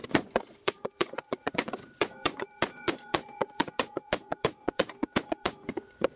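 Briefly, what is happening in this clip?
Hammer blows on a wooden block held against a snowmobile's bent aluminum bulkhead to straighten it, with the metal ringing after each strike.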